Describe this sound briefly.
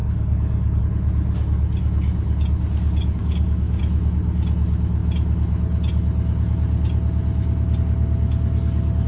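A steady low hum runs underneath. Over it come scattered short, high ticks from society finches feeding on cabbage leaves on the cage floor.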